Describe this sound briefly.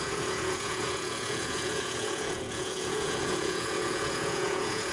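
Round-nose scraper cutting a spinning wood spindle on a lathe: a loud, steady scraping hiss over the lathe's running hum.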